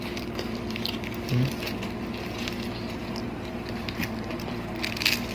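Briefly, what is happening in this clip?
Soft eating sounds.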